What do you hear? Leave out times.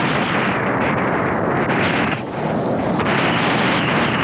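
Wind buffeting the microphone.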